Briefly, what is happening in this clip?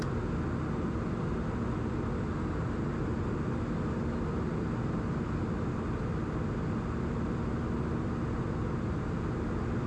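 Steady in-flight cabin noise of an Airbus A320, heard from inside the cabin: a constant roar of engine and rushing air with a faint steady hum.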